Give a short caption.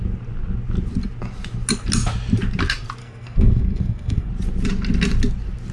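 Irregular metal clicks and clinks from a box wrench on the handle nut and star drag of a Penn Senator 9/0 big-game reel as it is worked loose.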